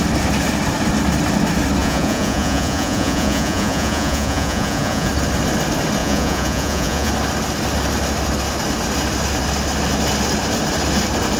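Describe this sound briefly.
BOMAG single-drum vibratory roller compactor running steadily while compacting earth fill, its diesel engine and drum giving a continuous mechanical din.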